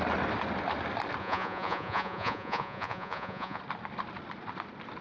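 Horses' hooves clip-clopping in a quick, uneven clatter that fades gradually as the horses move away.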